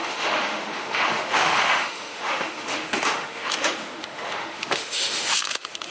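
Handling noise from a handheld camera being carried about: rustling with scattered clicks and knocks.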